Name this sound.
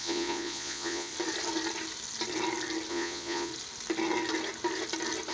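frying garlic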